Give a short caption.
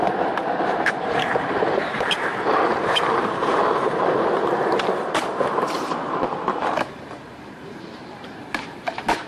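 Skateboard wheels rolling on smooth concrete, with sharp clacks of the board popping and landing scattered through.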